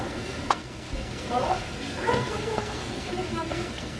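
Ground chicken sizzling as it sautés in a wok, stirred with a spatula, with a sharp clack of the spatula against the pan less than a second in.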